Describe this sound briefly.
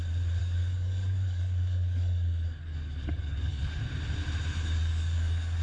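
Onboard sound of a Honda Integra Type R (DC2) being driven around a circuit: a steady, loud engine and wind drone.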